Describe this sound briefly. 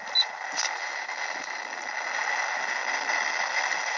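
Electric motor and propeller of a Techone Mercury FPV model plane in flight.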